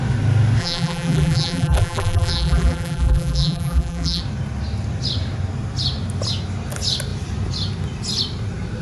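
A small bird calling over and over, a short falling chirp about twice a second, over a low background rumble.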